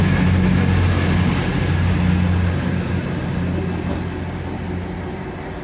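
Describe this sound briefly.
Diesel train running at a station, its engine note steady and low.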